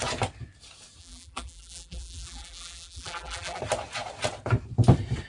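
A hand utensil stirring and mashing softened butter and powdered sugar in a mixing bowl to cream them: irregular scraping and rubbing with a few light knocks, louder in the last couple of seconds.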